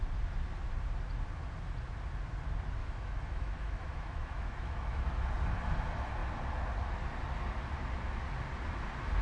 all the mornings of the ... - jul 26 2013 friday 05:34
Maribor, Slovenia, 26 July 2013